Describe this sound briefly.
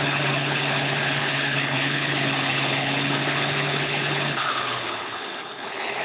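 Tatra 8x8 trial truck's diesel engine revving hard under load as it crawls through rough ground.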